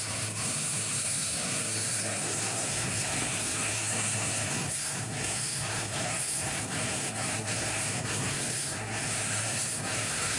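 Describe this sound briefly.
Wooden dal masher churning cooked lentils in an aluminium pot, rubbing and swishing through the thick dal with irregular small knocks against the pot, over a steady hiss and low hum.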